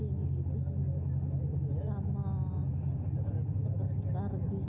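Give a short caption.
Steady low drone inside a moving road vehicle's cabin, engine and road noise at cruising speed, with indistinct voices talking now and then over it.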